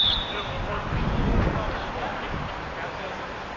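A referee's pea whistle blown once, a single sharp blast of about half a second at the start that dips in pitch as it ends. It signals play to resume.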